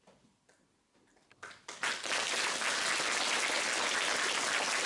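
Audience applauding. A few scattered claps come in about one and a half seconds in, then the full clapping sets in and stays steady.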